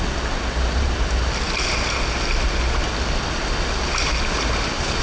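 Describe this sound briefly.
Shallow river riffle rushing and splashing around a loaded canoe as it runs through, over a steady low rumble, with a few sharp knocks.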